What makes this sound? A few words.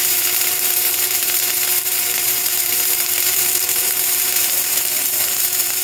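welding arc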